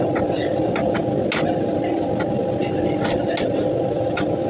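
Spatula clicking and scraping against a frying pan as sugar is stirred into butter: scattered light clicks, with one sharper knock about one and a half seconds in, over a steady low hum.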